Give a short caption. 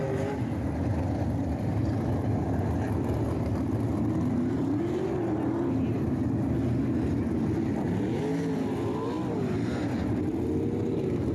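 Winged sprint car engines racing, loud and continuous, several cars at once. Their pitch rises and falls again and again as the cars pass and accelerate out of the turns.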